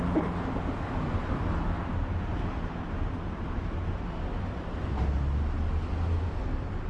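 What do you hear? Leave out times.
Ride-along sound from a GoPro on a moving bicycle: wind rumbling on the microphone in gusts over steady rolling noise, with urban traffic passing now and then.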